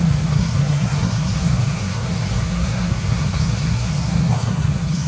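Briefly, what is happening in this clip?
Steady low rumble.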